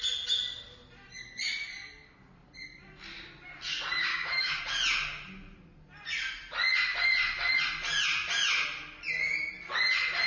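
Parakeets squawking: harsh calls in quick runs of several notes, coming in about four bouts with short pauses between them.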